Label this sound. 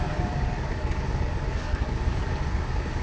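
tone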